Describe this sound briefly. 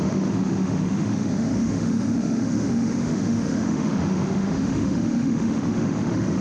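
Steady cockpit noise of an A-10 Thunderbolt II in flight: a constant low drone from its twin General Electric TF34 turbofan engines under a wide rushing noise, holding level without change.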